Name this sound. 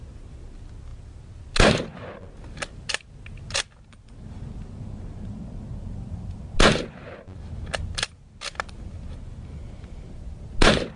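rifle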